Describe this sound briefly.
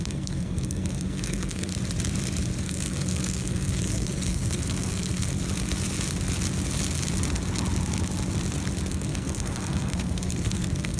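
Brush pile of green interior live oak branches burning, crackling and popping steadily.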